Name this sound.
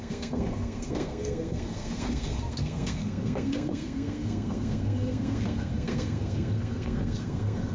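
electric train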